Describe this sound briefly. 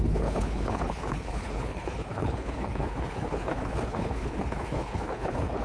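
Outboard motorboat under way at speed.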